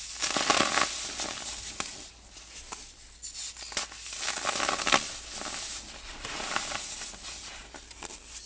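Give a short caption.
Moulded blocks of baking soda crushed and crumbled in the hands.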